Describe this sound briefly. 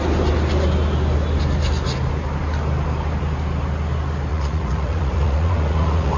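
Steady rumble of road traffic.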